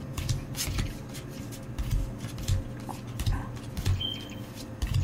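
Magic: The Gathering cards being handled and sorted by hand on a playmat: faint, irregular clicks, taps and slides of cards, with a few soft low thumps.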